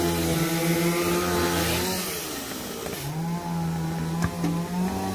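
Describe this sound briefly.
Several gasoline chainsaws running at once, one revved to full throttle while cutting.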